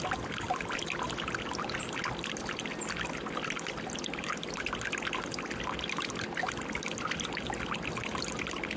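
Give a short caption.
Water from a garden birdbath fountain pouring and trickling steadily, with a constant patter of small splashes.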